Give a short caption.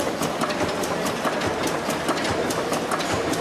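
Vintage stationary engines running with a dense, steady mechanical clatter of firing strokes and valve gear.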